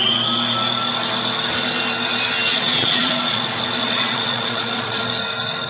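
Table saw running at full speed with a steady high whine, just after switching on, while a thin wooden strip is fed through the blade on a crosscut sled.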